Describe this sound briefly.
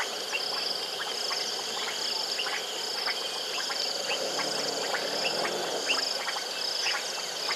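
Frog and insect chorus at a waterhole.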